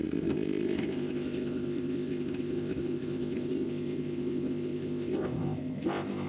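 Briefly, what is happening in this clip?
Kawasaki Ninja 1000's inline-four engine idling through an Austin Racing full-system aftermarket exhaust, very loud.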